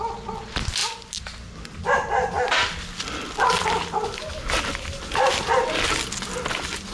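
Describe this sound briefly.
A dog yelping and whining in short repeated calls.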